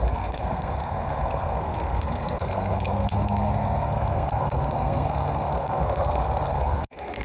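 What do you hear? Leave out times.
Wood fire crackling and popping in a fire pit, sharp irregular snaps over a low steady rumble.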